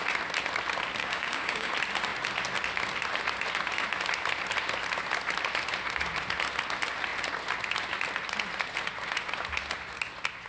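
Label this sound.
applause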